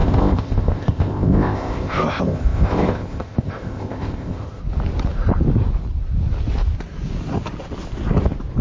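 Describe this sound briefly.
Skis hissing and scraping over snow through a series of turns, with wind buffeting the microphone.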